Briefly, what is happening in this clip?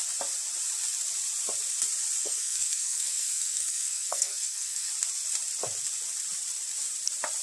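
Diced onions, garlic and ginger sizzling in butter on a flat griddle pan, with scattered taps and scrapes from a wooden spatula stirring them.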